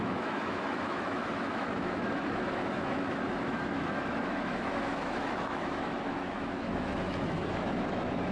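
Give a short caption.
Motor grader's diesel engine running steadily under load as it grades gravel.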